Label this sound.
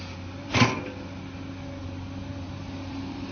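excavator engine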